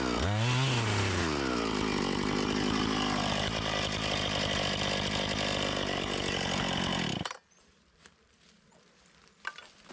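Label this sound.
chainsaw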